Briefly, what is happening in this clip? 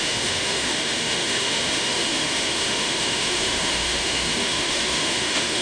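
Sawmill band saw running and cutting through a squared log: a loud, steady whine and hiss with a constant high tone.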